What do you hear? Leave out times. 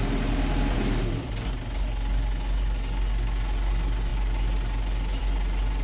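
2001 New Holland LB90 backhoe loader's diesel engine running steadily at idle.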